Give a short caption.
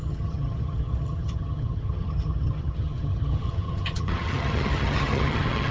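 Airport apron bus running with a low engine rumble as it pulls in and stops.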